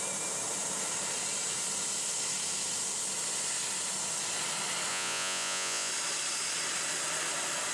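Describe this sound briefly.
HT-1325 CO2 laser cutting machine cutting sheet metal: a loud, steady, high hiss of the assist-gas jet at the cutting head.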